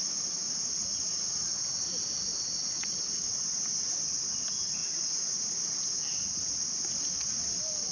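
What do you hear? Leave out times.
Steady, high-pitched chorus of insects, a continuous shrill drone that hardly changes.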